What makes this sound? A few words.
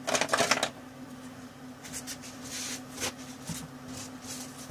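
brush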